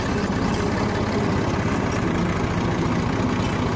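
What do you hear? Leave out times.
A farm tractor's engine running steadily, with an even drone throughout.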